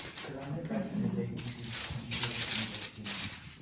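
Aluminium foil crinkling and rustling as a cake sitting on it is handled, with quiet talk underneath.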